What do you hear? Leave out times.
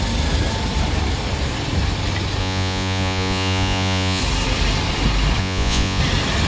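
City street traffic.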